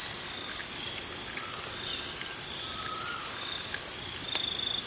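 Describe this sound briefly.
Insects calling.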